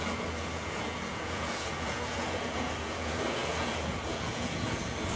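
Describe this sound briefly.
Loaded iron-ore gondola wagons rolling past close by: a steady, loud rumble and clatter of steel wheels on the rails.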